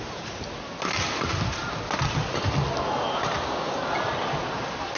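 Badminton rally: rackets striking the shuttlecock in sharp cracks about once a second, the loudest about a second in, two seconds in and near the end, with fainter hits between.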